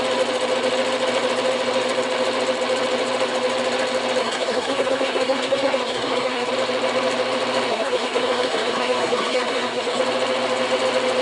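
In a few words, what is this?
lathe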